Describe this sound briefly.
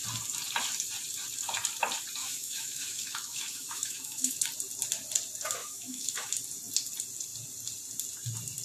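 Hot oil sizzling in a clay pot, with mustard seeds, cumin and dried red chillies frying in it; the mustard seeds pop in sharp, irregular crackles over a steady hiss. This is the spluttering stage of tempering, the sign that the oil is hot and the seeds are bursting.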